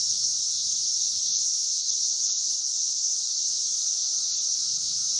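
Loud, unbroken chorus of periodical cicadas: a steady high-pitched drone with a fainter lower hum beneath it.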